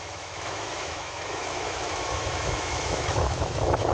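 Small motorcycle engine running and growing louder as it pulls away, with a low rumble and a steady rushing noise.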